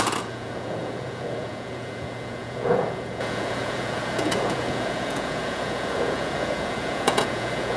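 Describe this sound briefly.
Saucepan of frozen green beans heating on an electric stove: a steady hiss with a handful of short clinks of the pot and its glass lid.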